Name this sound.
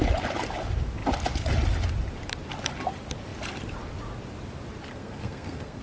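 fish splashing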